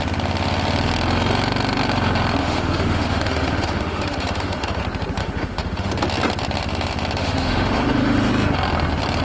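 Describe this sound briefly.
Kawasaki Prairie 360 ATV's single-cylinder four-stroke engine running under load while pushing snow with a front plow blade. Its pitch and level rise and fall with the throttle.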